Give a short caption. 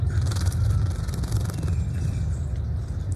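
Northern cardinals splashing as they bathe in a shallow puddle, with scattered short bird chirps over a steady low hum.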